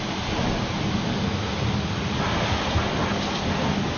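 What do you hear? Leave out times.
Pressure-washer wand blasting water into a car's engine bay.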